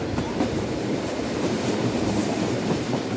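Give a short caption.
JR Hokkaido Lilac limited express electric train running at speed, heard from inside a passenger car: a steady low rumble of wheels on rail with frequent irregular clicks and knocks from the track.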